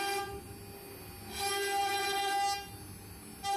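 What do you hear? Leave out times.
CNC router spindle running with a steady high whine while its bit carves a relief pattern into a board.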